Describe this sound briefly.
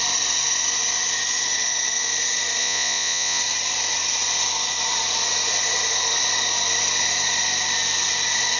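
Revell White Wolf electric RC helicopter in flight, its motor and spinning rotors giving a steady, high-pitched whine that holds level throughout.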